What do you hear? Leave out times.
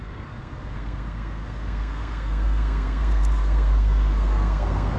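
Road traffic going by.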